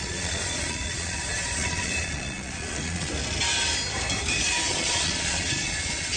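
Covered hopper cars of a long freight train rolling past at a grade crossing: a steady rumble of wheels on rail, with short bursts of high-pitched wheel squeal about three and a half and four and a half seconds in and again near the end.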